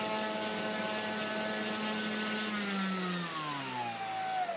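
Electric motor and propeller of a Hookll PT-17 RC biplane running at a steady pitch, then winding down with a falling pitch from about three seconds in as the throttle is cut. This is a bench run-up on a watt meter to measure the motor's current draw, about 25 A at full throttle.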